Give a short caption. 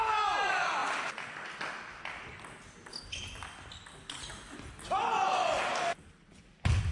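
Table tennis rally: the ball clicking back and forth between bats and table.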